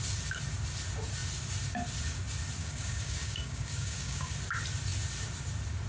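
Bath bomb fizzing quietly in bathwater under a layer of foam, with a handful of small drip-like plinks from bursting bubbles, the sharpest about four and a half seconds in, over a steady low hum.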